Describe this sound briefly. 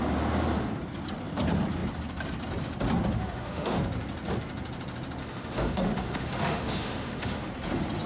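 Front-loading garbage truck with a Curotto-Can carry can: diesel engine running while the arm works the can, with repeated metal bangs and clanks.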